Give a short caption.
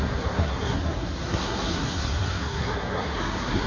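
Double-stack intermodal freight cars of a long CSX train rolling past in a steady rumble of wheels on rail.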